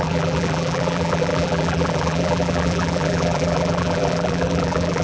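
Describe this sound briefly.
Small boat engine running steadily while the boat motors along.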